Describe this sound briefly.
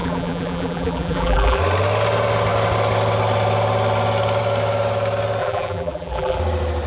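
Heavy off-road trial truck's engine running at low revs.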